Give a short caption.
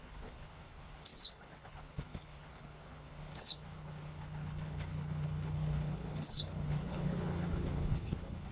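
Female white-eye (pleci) calling.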